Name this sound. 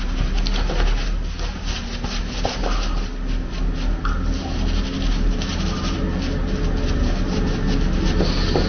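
shaving brush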